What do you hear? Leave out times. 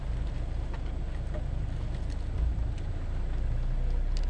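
Four-wheel-drive vehicle driving slowly up a rough snowy trail: steady low engine and drivetrain rumble with road noise, heard from a hood-mounted camera.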